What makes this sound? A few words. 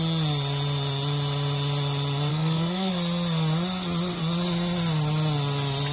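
chainsaw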